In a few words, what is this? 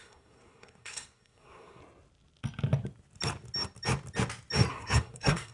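impact driver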